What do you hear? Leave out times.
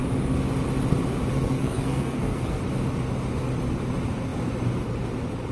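Suzuki GSX-S1000GT's inline-four engine running under way, with wind and road noise.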